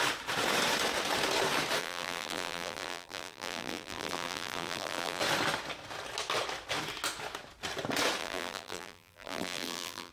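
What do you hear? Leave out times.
Water from a kitchen faucet running over an ice-filled plastic container and splashing into the sink, as the ice is melted off a frozen microphone.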